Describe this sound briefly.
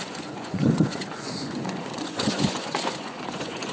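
Mountain bike riding fast down a dirt trail: tyres crunching over the ground.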